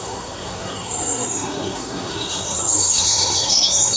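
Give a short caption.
Songbirds chirping, with faster, louder trills late on, over a faint steady low hum.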